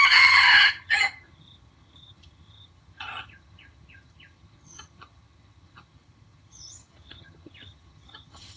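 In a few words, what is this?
rooster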